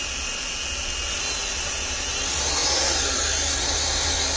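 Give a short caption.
Small electric motors and propellers of a toy racing quadcopter spinning with a steady whine while the drone is held down by hand.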